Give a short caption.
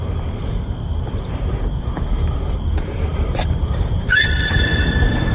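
Night insects, crickets, trilling steadily at two high pitches.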